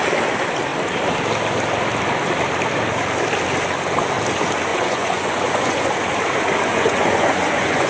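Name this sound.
river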